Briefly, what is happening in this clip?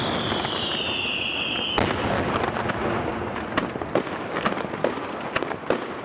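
Daytime fireworks: a steady barrage of firecracker bangs and crackling.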